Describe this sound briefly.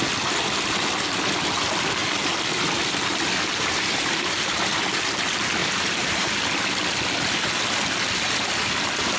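Water of a backyard pondless waterfall pouring over a face of stacked rocks and splashing onto the stones below, a steady, even rush of falling water.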